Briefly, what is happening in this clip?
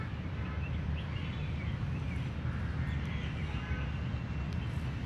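Outdoor park ambience: a steady low rumble with faint, scattered bird calls over it.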